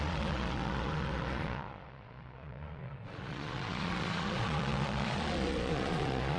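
Drag race car engine at full throttle passing down the strip, loud, its pitch falling as it goes by. The sound drops away abruptly a little over one and a half seconds in, then swells back up in a second loud pass whose pitch falls again near the end.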